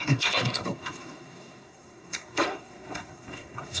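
SATA data cables and their plastic connectors being handled and plugged into a PC motherboard: a quick run of small clicks and rattles in the first second, then a few separate light clicks.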